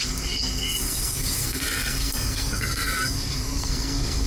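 Outdoor ambience: a few bird calls, two similar ones about a second apart in the middle, over a steady low rumble.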